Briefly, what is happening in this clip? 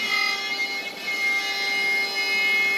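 Shark HD 510 CNC router's water-cooled spindle whining steadily as its small bit carves a wooden board.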